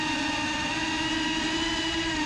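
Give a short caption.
A Geprc 5-inch FPV quadcopter's brushless motors and propellers whining.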